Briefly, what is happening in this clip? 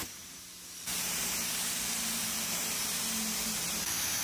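Self-service car wash high-pressure wand spraying a jet of rinse water onto a car's body panels, a steady hiss.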